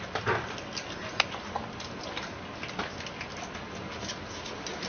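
An animal eating beef: irregular small clicks and ticks of chewing, with one sharper click about one and a half seconds in.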